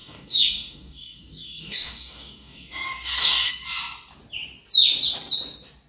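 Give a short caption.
Blackthroats (yellow-rumped seedeaters) chirping and singing.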